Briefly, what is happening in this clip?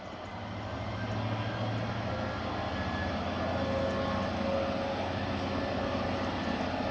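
GBRf Class 66 diesel locomotive approaching and passing. Its EMD two-stroke V12 engine drones steadily.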